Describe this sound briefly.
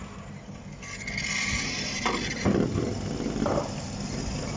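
Fixed-grip double chairlift running.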